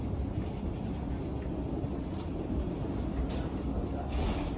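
Steady low rumble inside a passenger vehicle, with a short burst of hiss about four seconds in.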